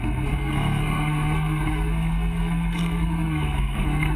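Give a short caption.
ATV engine running under way, its note holding steady and dipping briefly in pitch several times before picking back up.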